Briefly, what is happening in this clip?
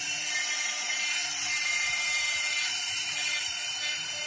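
CNC wood lathe's high-speed carving spindle running steadily with a high-pitched whine as it cuts a relief pattern into a wooden post, with the hiss of wood being cut.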